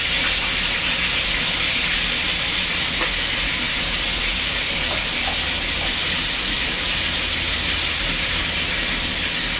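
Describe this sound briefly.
Seasoned chicken pieces sizzling steadily in hot oil in an aluminium Dutch pot as they brown for brown stew chicken.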